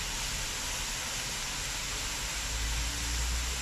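Hot cooking oil sizzling steadily in a pot with ground spices frying in it.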